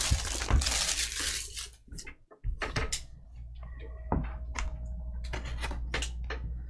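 Cellophane shrink-wrap crinkling and tearing as it is pulled off a cardboard trading-card box, for about two seconds. Then scattered light clicks, taps and scrapes as the box is handled and its end flap is worked open.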